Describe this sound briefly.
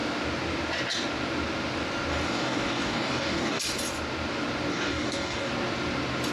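Scattered metallic clinks and clicks of hand tools against steel transmission parts as a snap ring is worked off a 6T45E clutch piston.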